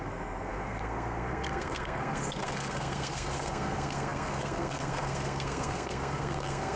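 Off-road 4x4 driving slowly over a rough dirt track, heard from inside the cabin: a steady low engine and road drone with frequent small clicks, knocks and crackles as the vehicle jolts along.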